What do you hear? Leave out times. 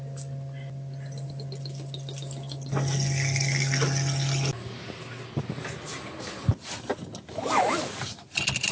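Water poured from a glass bottle into a drinking glass over a steady low hum.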